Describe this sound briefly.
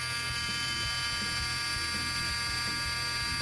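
Shielded metal arc (stick) welding on cast iron with a nickel rod.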